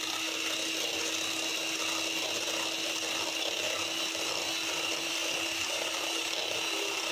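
Electric hand mixer running steadily with a constant whine, its twin beaters whisking raw eggs in a stainless steel bowl.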